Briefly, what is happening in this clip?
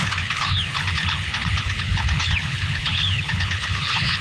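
Bittern chicks calling at the nest: many short, high begging calls repeated over a steady low rumble.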